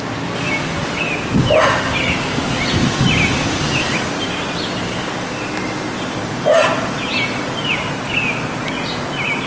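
A dog barks once about one and a half seconds in and again about six and a half seconds in, over continual chirping of small birds.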